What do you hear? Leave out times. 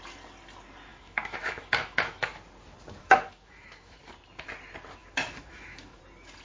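Water poured into a metal cooking pot of chicken masala, and a perforated steel ladle stirring and clinking against the pot's sides in scattered knocks. This is the water going in before the rice for a chicken biryani.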